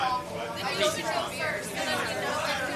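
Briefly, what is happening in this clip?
Several people talking at once: overlapping background chatter of a group, with men's and women's voices, a little quieter than close-up talk.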